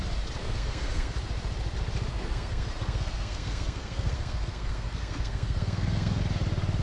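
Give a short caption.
Motorcycle engine running at low speed over a rough dirt track, with road and tyre noise.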